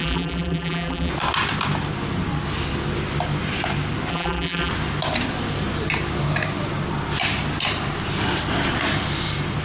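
Irregular sharp clicks and taps of a plastic window-cleaning robot's casing being handled, turned over and set down on a wooden table, with the light click of a small screwdriver against it.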